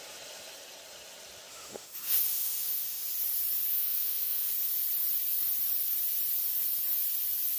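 Pressure cooker venting steam through its weighted valve: a loud, steady hiss starts suddenly about two seconds in, the sign that the cooker has come up to pressure.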